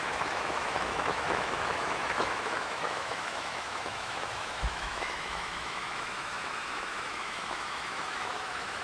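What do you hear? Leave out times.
Flameless heater in an OMeals self-heating meal bag fizzing and hissing steadily as it steams the food, with a few low knocks of the bag being handled.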